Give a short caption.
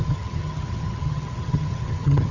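Computer keyboard keystrokes and mouse clicks, heard as irregular dull thumps with a few sharper clicks, over a faint steady high tone.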